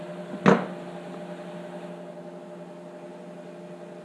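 Steady electrical hum with a single sharp click a little under a second in.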